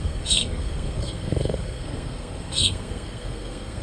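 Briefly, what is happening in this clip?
Sparrows pecking at bread wedged in a tent guy line.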